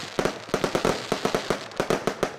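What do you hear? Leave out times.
El Gato Tifon 50-shot 20 mm firework battery firing in a rapid volley.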